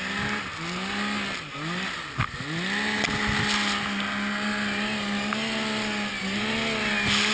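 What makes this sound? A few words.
snowmobile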